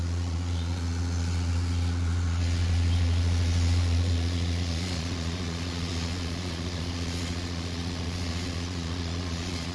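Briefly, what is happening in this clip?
Water-well drilling rig running steadily while boring deeper through rock, a low engine hum under a steady noisy haze.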